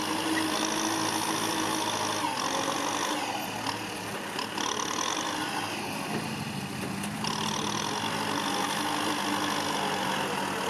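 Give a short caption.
Kubota farm tractor's diesel engine working under load while its front blade pushes dirt.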